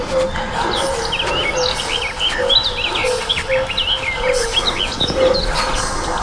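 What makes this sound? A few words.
bird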